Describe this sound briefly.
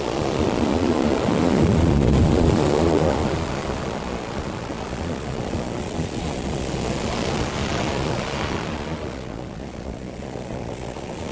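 Ocean shore break: waves crashing and washing up the sand.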